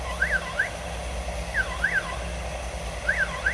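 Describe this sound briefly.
Low, steady rumble of a 2TE10MK twin-unit diesel locomotive approaching.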